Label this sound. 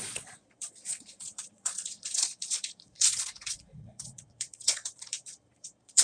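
foil wrapper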